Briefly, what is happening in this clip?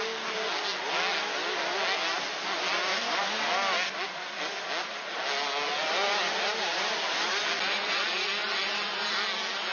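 Several motocross bikes racing, their engines revving up and down over one another without a break.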